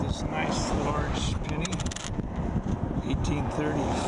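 Wind rumbling on the microphone, with a burst of crackling handling noise in the middle.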